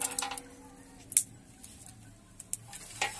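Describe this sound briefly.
Dry firewood twigs being handled and fed into a wood cooking fire: a run of clicks and crackles.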